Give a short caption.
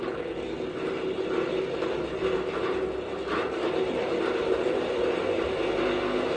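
Electric motor of a Quarti radial honey extractor spinning the reel of honey frames.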